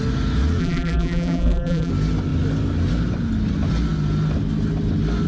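Figure-8 race car's engine running loud and steady, heard from inside the car's cabin.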